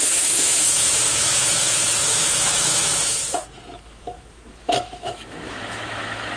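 A loud, steady hiss for about four seconds that cuts off suddenly. Then a few light clicks and knocks as a red plastic fan blade is handled and fitted onto a fan motor's hub, over a faint low hum.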